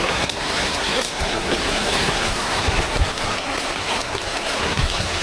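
Steady, loud hiss of a river running over rocks, with a few low bumps now and then.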